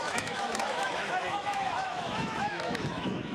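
Several voices shouting and calling over one another across a football pitch, from players and spectators, with a few sharp clicks among them.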